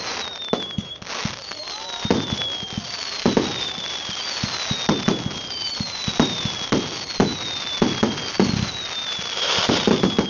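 Aerial fireworks going off: repeated sharp bangs of bursting shells over a regular run of falling whistles, about one every second and a half, from whistling shots. Near the end there is a denser stretch of crackle.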